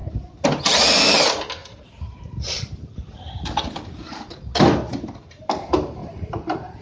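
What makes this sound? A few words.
cordless drill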